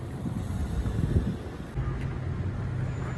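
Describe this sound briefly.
City road traffic.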